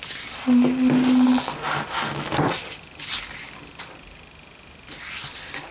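A softcover photobook handled and opened by hand: paper and card rubbing and rustling, a sharp knock about two and a half seconds in, and page-turning rustles near the end.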